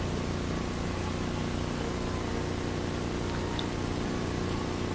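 Steady low electrical hum with an even hiss over it and nothing else: the background noise floor of an old tape recording.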